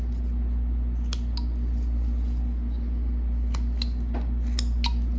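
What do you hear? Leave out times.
Small carving knife whittling a wooden carving by hand: scattered short slicing snicks and scrapes as chips come off.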